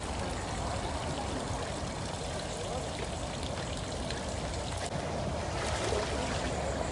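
Water trickling and running steadily in a small stone-lined pond channel.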